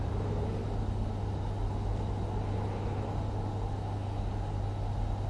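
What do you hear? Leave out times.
Steady background ambience: an even low rumble with a constant hum and no distinct events.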